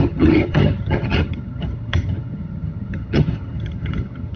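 Hard 3D-printed plastic parts clicking, knocking and rubbing as a crank arm is worked onto an arbor press shaft by hand. A few separate clicks, with the sharpest one just under a second in and a duller knock about three and a half seconds in.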